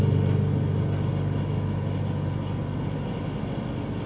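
The final chord of an acoustic guitar ringing out, its low notes fading slowly away.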